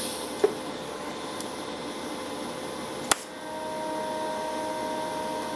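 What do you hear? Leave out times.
TIG welding on a steel drive shaft with a Weldpro welder.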